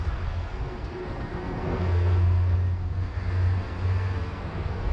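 Low, steady engine rumble that swells about one and a half seconds in, over wind noise on the microphone.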